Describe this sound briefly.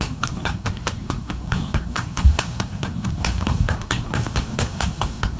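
A hand patting a calico cat's rump.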